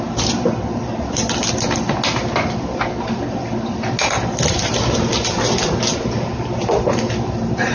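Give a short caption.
Irregular light clicks and taps in a small room.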